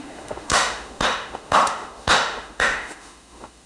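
Five sharp hand slaps, about two a second.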